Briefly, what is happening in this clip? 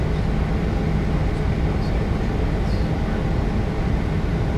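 Steady flight-deck noise of an Airbus A220-300 in flight.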